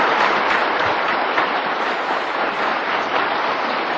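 Seated assembly of deputies applauding, the clapping slowly dying down.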